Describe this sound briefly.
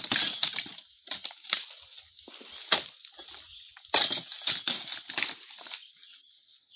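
Dodos chisel on a long pole jabbed into the frond bases of an oil palm: cracking chops and the rustle of heavy palm fronds, in bursts of strikes with short lulls between.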